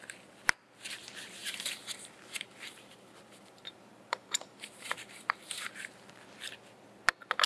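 Small metallic clicks, taps and scraping as a slim hand tool is worked in a hole in the side of a Monarch 612 lathe's tailstock. There is a sharp click about half a second in and another near the end.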